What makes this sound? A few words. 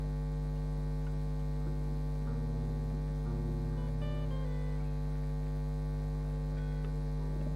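mains hum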